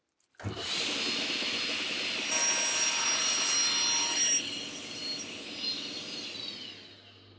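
Sliding table saw's 250 mm, 72-tooth Woodwork 37.250.72 crosscut blade cutting across a painted larch board. The sound sets in suddenly about half a second in as a soft, rustling cut with a high whine through the middle, then dies away near the end as the board clears the blade.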